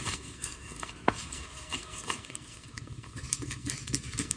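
Stone pestle grinding spices into a paste in a stone mortar (Indonesian ulekan and cobek): scattered light knocks and soft scraping of stone on stone.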